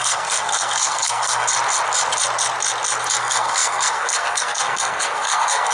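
A rapid, even mechanical clicking, about six or seven sharp clicks a second, like a ratchet, over a low steady hum.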